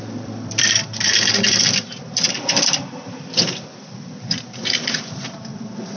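Rustling and rattling of small things being handled and searched through, in a string of short bursts. A low steady hum runs underneath and stops about two seconds in.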